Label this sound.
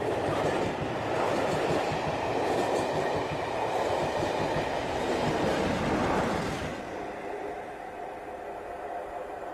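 steam locomotive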